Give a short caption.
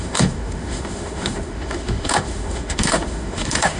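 A key being pushed into, turned in and drawn out of a Volkswagen Polo Mk4 door lock cylinder: a string of sharp metallic clicks and rattles at irregular intervals.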